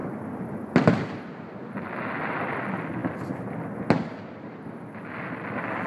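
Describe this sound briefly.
Aerial firework shells bursting in a display.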